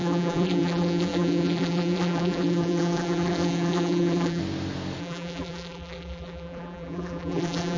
Daren St., 淡水區, New Taipei City - Construction noise
Traffic sound, Construction noise
Zoom H2n MS+XY
New Taipei City, Taiwan